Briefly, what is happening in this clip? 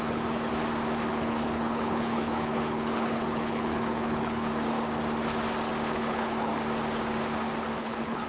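VW Super Beetle rat rod's engine running steadily at cruising speed, heard from inside the moving car with road and wind noise.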